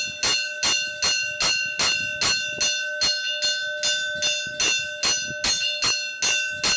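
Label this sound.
bell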